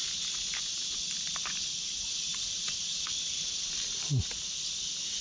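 Steady high-pitched chorus of forest insects, with scattered light clicks, and one brief low sound sliding downward about four seconds in.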